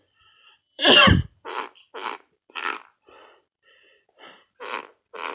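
A person coughing: one loud, harsh cough about a second in, then several short, quieter bursts.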